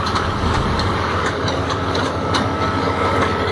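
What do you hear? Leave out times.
Scania 114 truck's diesel engine running steadily.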